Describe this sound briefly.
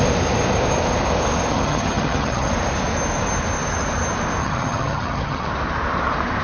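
Freight train of autorack cars rolling by on the rails.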